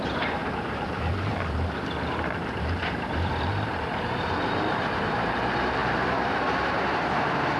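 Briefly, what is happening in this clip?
Vintage Fordson lorry's engine running at low speed, with a pulsing low rumble, as it reverses down the ramps off a car-transporter trailer.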